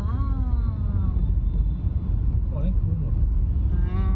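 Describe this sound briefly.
Steady low rumble of a car on the move, heard from inside its cabin, with a few short snatches of voice over it.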